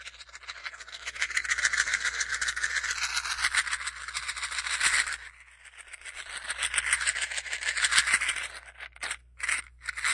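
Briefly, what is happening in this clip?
Scratchy scraping and rubbing of small objects right at a binaural 3D microphone.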